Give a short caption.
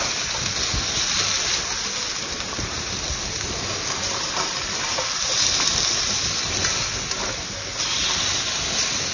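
Sliced carrots and onion rings sizzling in hot oil in a wok as they are stir-fried, the hiss swelling and easing as the vegetables are tossed, with a few sharp ticks of the utensil against the wok.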